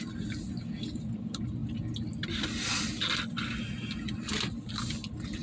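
People eating pizza in a truck cab: chewing and rustling with small clicks, and a louder rustle about three seconds in, over a steady low hum.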